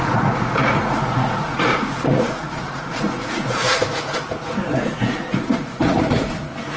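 Irregular knocks and taps, the sharpest about two seconds in, with a brief scraping sound in between, from a white trim strip being handled and pressed into place along the wall on a vinyl floor.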